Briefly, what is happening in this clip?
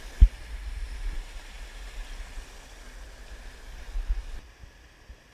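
Rushing water hissing steadily.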